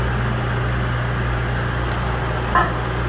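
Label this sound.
machine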